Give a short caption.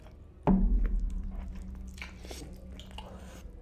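Close-miked eating of meat curry and flatbread by hand.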